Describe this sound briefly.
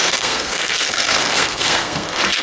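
Crinkling and scraping of plastic sheeting and a polystyrene insulation board being handled on top of a plastic-wrapped beehive, with many small clicks and crackles.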